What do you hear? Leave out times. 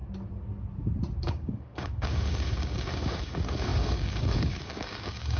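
Stick-welding arc from a homemade welding inverter.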